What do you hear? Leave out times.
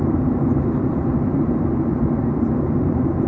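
Steady cabin noise inside a Boeing 737 MAX 8 airliner during descent: an even low roar of airflow and its CFM LEAP-1B engines, with no change in level.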